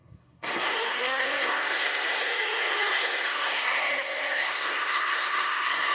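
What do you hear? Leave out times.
Electric router with a bearing-guided bit spinning up and running at a steady high pitch as it cuts along the edge of a wooden guitar neck.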